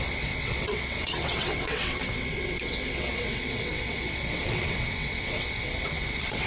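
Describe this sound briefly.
Utensils clinking and scraping against steel cooking pots as rice and potato masala are spooned in layers for biryani.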